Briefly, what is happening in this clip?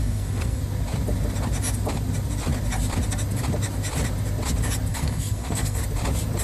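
A pen scratching on paper as Chinese characters are handwritten, stroke after short stroke.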